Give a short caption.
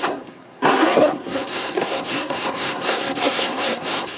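A cloth rag wet with acetone rubbed briskly back and forth along a hickory axe handle, stripping off its factory finish, in runs of quick, rough strokes.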